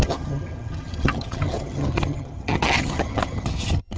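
Trading cards being handled: faint clicks and short rustles as cards are slid and flipped, with a soft knock about two seconds in and a brief rustle of card on card just before three seconds.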